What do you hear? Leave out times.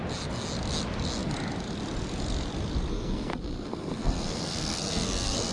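Steady wind rumbling on the microphone over breaking surf.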